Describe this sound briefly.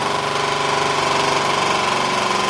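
Cut-open small single-cylinder engine running steadily and hard with no oil in its crankcase.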